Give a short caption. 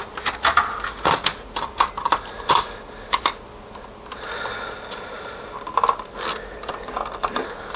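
Plastic clicks, knocks and rattles from a Kyocera FS-1320D laser printer's paper cassette being handled.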